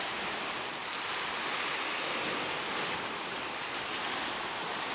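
Ocean surf churning and washing against rocks in a narrow channel, a steady rush of foaming white water.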